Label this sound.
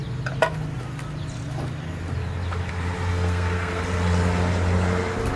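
motor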